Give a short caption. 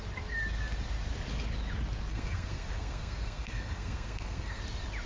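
Small birds chirping in short scattered calls over a steady low rumble of wind on the microphone.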